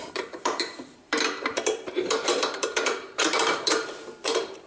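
Metal spanner tightening the footrest mounting nut on a Royal Enfield Bullet 350: a run of irregular metallic clicks and clinks as the spanner is turned and reset on the nut, with a short pause near the end.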